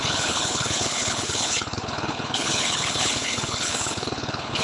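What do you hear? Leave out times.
Homemade engine-driven circular saw bench running steadily while its blade rips mahogany into planks.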